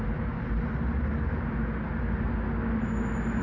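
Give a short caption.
Airbus A320 flying low on approach: steady jet-engine drone with the typical A320 whistle from the fuel over-pressure protector (FOPP) vent cavities under the wings, a thin steady tone above the rumble.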